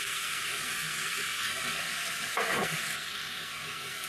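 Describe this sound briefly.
Red wine sauce sizzling as it reduces in a frying pan on an induction hob, stirred with a spoon.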